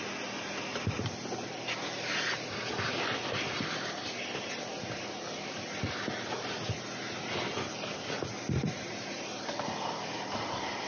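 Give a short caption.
Clear plastic dustbin of a Dyson V15 cordless vacuum being handled and taken apart, giving a few scattered plastic clicks and knocks over a steady hiss.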